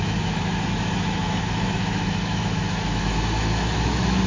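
Diesel engines of farm tractors, a stuck John Deere 5310 among them, running steadily, the note picking up slightly near the end.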